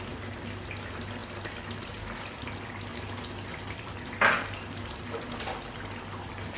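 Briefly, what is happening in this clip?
Mutton curry simmering in a frying pan on the stove, a steady low sizzle over a faint hum.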